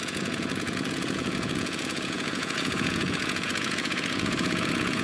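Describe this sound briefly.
Single-cylinder diesel engines of two-wheel walking tractors running while pulling loaded trailers.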